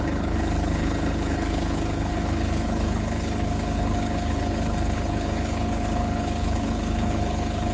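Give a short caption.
Engine-driven paddle mortar mixer running steadily as it churns a batch of hempcrete.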